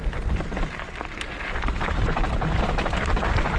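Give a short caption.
Mountain bike rolling over a rough trail: a continuous crunch and rattle of tyres and frame over dirt and rocks, with wind rumbling on the microphone.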